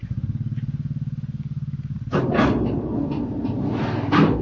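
Sawmill machinery: an engine starts running with a rapid low pulse, and about two seconds in a louder, harsh rushing noise joins it and keeps going.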